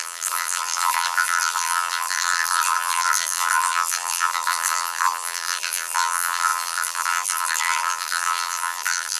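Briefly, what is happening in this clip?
Water from a small metal tiered cascade fountain trickling down from one leaf-shaped cup to the next into a rock-filled basin, a steady trickle flecked with small splashes.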